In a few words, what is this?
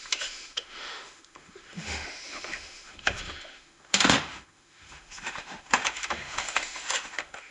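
screwdriver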